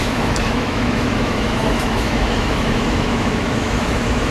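New York City Subway E train in motion, heard from inside the car as it runs past a station platform: a steady rumble of wheels on rail under a constant low hum, with a few faint clicks.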